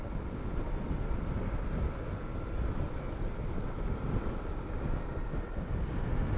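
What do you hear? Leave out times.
Wind rushing over the microphone of a moving motorcycle, with the motorcycle's engine running steadily underneath.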